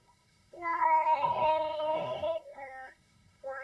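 Three high-pitched, drawn-out calls: a long, fairly steady one starting about a second in, a short one near three seconds, and a brief one rising in pitch at the end.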